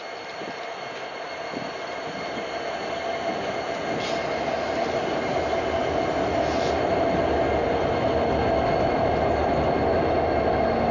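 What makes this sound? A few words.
passenger train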